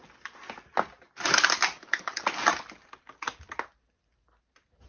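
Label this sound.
footsteps on debris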